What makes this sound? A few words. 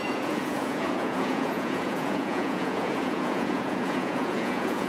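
machinery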